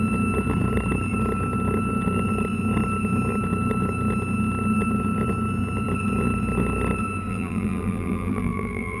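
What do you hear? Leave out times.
Fire engine's siren heard from inside the cab over the steady drone of the engine.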